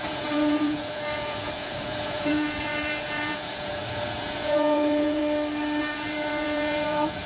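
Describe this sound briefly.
CNC router carving a wooden door panel: the spindle whines steadily over the noise of the bit cutting wood, while the axis motors whine at a fixed lower pitch in short on-and-off spells as the head moves.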